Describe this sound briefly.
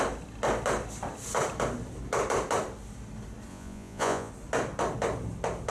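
Chalk tapping and scraping on a chalkboard as equations are written, in quick runs of sharp taps with short pauses between.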